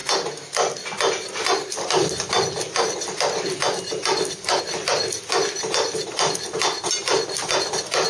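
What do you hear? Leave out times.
Round mallet striking a claw tool in a steady rhythm of quick, light blows, the claw's teeth chipping away the waste of a chamfer on a block of Bath stone in thin layers.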